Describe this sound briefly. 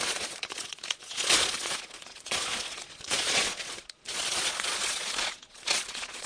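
Plastic bags and wrapping crinkling and crackling as they are handled and unwrapped.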